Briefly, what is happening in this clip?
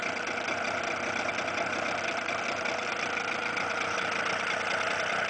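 1991 Suzuki DT9.9 two-stroke 9.9 hp outboard motor idling steadily, in good running order.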